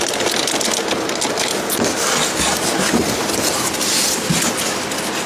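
Cardboard packaging rubbing and scraping as hands work the box flap open to pull a packaged toy out, with scattered clicks and light knocks, the sharpest about one and a half seconds in.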